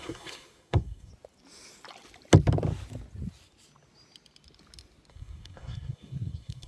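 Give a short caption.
Kayak paddling: paddle blades dipping and splashing in the river at an uneven pace.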